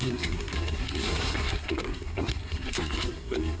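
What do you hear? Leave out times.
Mountain bike descending a rocky dirt trail: a heavy steady rumble with the knobby tyres crunching over loose stones, and frequent sharp clatters and knocks as the bike rattles over rocks.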